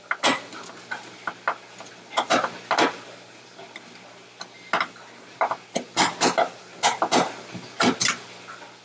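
Flathead screwdriver turning a screw out of an old thermostat's metal base plate: a string of irregular metal clicks and scrapes, some in quick clusters, as the blade works in the screw slot.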